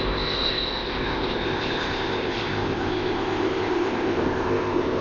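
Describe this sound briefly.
A McDonnell Douglas MD-80-series airliner's two rear-mounted jet engines on landing approach.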